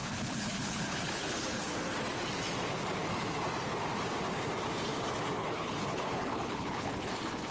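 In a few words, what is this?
diesel locomotive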